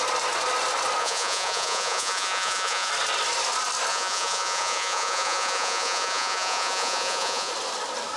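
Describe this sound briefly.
Lionel O-gauge model train running on three-rail track laid on carpet: a steady motor-and-gear whine over a constant clatter of wheels on the rails.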